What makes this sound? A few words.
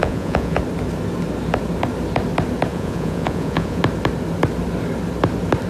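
stylus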